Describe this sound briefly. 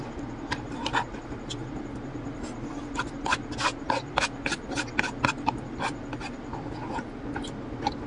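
Close-miked chewing and mouth sounds of someone eating noodles.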